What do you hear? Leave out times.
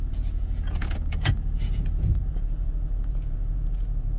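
Mercedes-Benz CLK320's V6 engine started with the key: a few clicks from the key and ignition.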